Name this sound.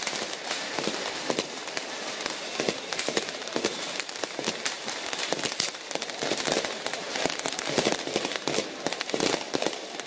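firecrackers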